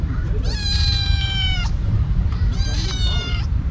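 Kitten meowing: two long, high meows of about a second each, the second starting about a second after the first ends, over a steady low rumble.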